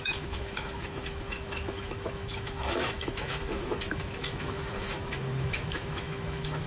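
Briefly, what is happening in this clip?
Close-up eating of spicy braised fish: scattered clicks of chopsticks against the platter and bowl, with chewing and lip-smacking mouth sounds, over a steady faint hum.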